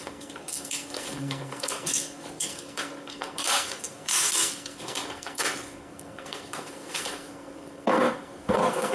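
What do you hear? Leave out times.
Plastic parts bags crinkling as they are torn open and handled, with irregular clicks and clatters of small laser-cut acrylic parts being set down on a cardboard box.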